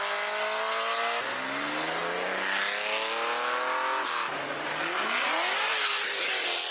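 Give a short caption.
Several high-performance cars accelerating hard past one after another, each engine revving up in a rising pitch and dropping back at gear changes, again and again.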